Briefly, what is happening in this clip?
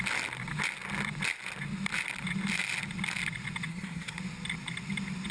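Mini jet boat engine and jet drive running hard at speed, with the rush of water spray and wind over the hull.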